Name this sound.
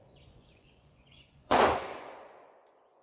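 pistol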